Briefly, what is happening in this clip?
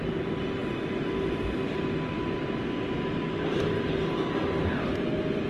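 R188 New York City subway train pulling out and gathering speed: a steady running hum.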